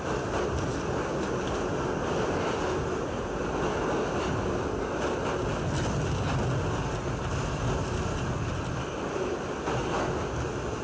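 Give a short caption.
R62A subway train running through a tunnel, heard from inside the lead car: a steady, loud wheel-and-rail rumble with scattered clicks over rail joints.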